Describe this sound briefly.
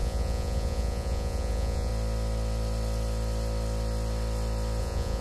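Small 4-gallon portable air compressor running steadily after cutting in, refilling its tank after the air ratchet drew it down.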